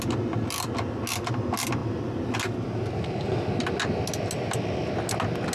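Ratchet wrench clicking in short, irregular strokes as it tightens a nut onto a battery terminal stud, with a brief pause near the middle.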